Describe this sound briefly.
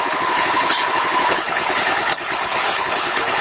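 Small gasoline engine of a hydraulic log splitter running steadily, with a couple of brief knocks along the way.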